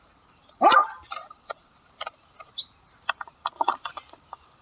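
A small dog barks once, sharply, about a second in. Light clicks and taps follow as a spoon and a paper packet are handled over a plastic martini glass.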